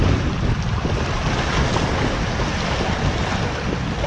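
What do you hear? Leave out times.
Wind buffeting the microphone over the steady wash of sea waves on the shore.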